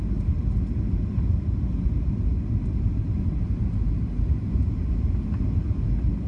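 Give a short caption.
Cabin noise of a Boeing 737-800 on final approach to landing: a steady, loud rumble of its CFM56-7B turbofans and the airflow, heard inside the cabin at a window seat over the wing.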